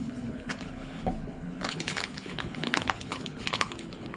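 Nitrile-gloved hands squeezing a foil grease packet and working grease into a CV joint and rubber boot. The crinkling and small clicks come in a busy run, thickest in the second half.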